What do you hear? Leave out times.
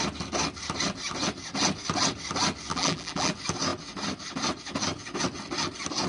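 Jeweller's piercing saw cutting through a metal ring's band.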